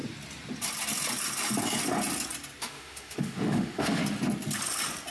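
Hand-pulled chain hoist lifting the planer's heavy table: the chain clatters and clicks through the block in uneven surges as it is hauled.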